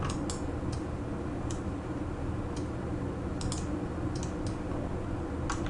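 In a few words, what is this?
computer mouse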